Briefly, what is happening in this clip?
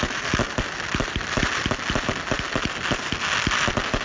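Consumer fireworks cake firing.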